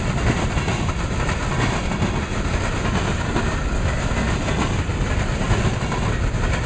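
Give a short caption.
Freight train cars rolling steadily past: a continuous rumble of steel wheels on rail with a rapid clickety-clack as the wheels cross rail joints and the diamond crossing.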